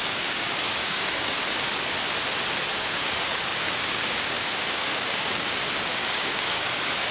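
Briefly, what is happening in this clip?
Steady, loud rush of air over a camera mounted on the wing of a jet in flight: an even hiss, strongest in the upper range, with no engine note standing out and no change throughout.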